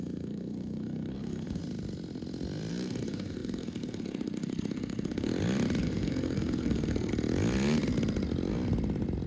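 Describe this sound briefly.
DLE 55 single-cylinder two-stroke gas engine and propeller of a Slick 540 model aerobatic plane running as it taxis on grass, the engine speed rising and falling.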